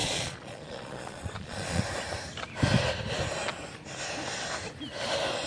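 A hiker walking on a gravel trail, breathing audibly in several long breaths, with footsteps crunching on the gravel.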